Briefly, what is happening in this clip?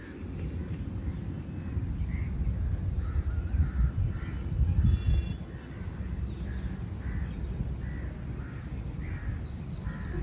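Outdoor birdsong: birds calling throughout, with repeated caws and short high chirps. Underneath is a low rumble that swells and fades, with a few louder peaks.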